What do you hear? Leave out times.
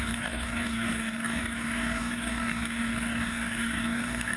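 Yamaha Apex snowmobile's four-stroke four-cylinder engine running at steady cruising revs on the trail.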